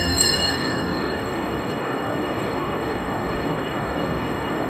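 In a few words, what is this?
altar bell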